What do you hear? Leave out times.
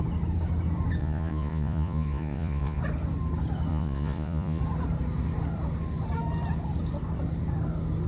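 Outdoor rural ambience: a steady low hum with faint, scattered bird calls and clucks, and a thin steady high tone.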